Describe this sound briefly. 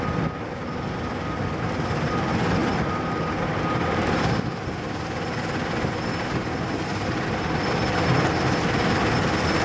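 Heavy earthmoving equipment running together: the Cat 325CL excavator's diesel engine working as it loads dirt into a screening plant, which runs alongside in a steady mechanical din.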